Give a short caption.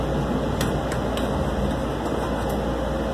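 Steady low background noise with a faint hum and a few scattered light clicks.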